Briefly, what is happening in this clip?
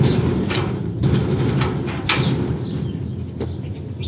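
Large sheet-metal yard gate being worked by hand: a few sharp metallic knocks and rattles.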